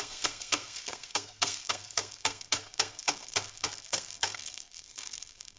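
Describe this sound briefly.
Hard-candy cutting machine chopping rods of pulled candy into small pieces.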